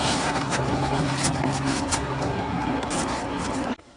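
Steady low electrical hum in a small room, with soft rustling and scattered light clicks of something being handled; it all cuts off abruptly at the end.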